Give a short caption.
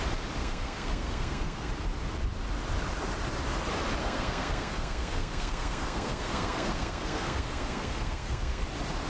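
Ocean surf washing onto a sandy beach.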